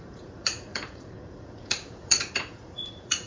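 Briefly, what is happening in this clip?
Metal spoon clinking against glass bowls while stirring coloured papaya cubes.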